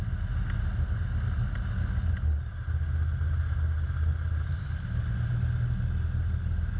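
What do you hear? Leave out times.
Kitfox IV floatplane's engine and propeller running steadily while the floats plough through the water, with spray rushing and splashing against them.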